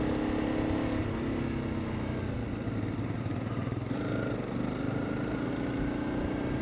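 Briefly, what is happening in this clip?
Motorcycle engine running steadily under way.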